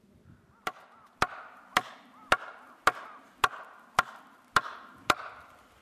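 Axe chopping wood: nine sharp strikes about half a second apart, each with a short ringing tail.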